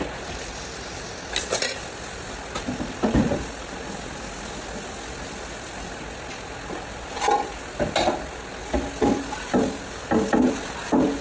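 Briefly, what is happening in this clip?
Meat sizzling in a large metal pot while a metal ladle stirs it, clanking and scraping against the pot.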